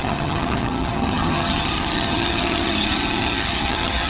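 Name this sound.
race car engine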